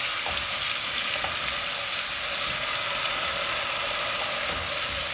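Ginger-garlic paste frying in hot mustard oil in an aluminium pressure cooker, a steady sizzle as its raw smell is cooked off, with a few light taps of a wooden spatula.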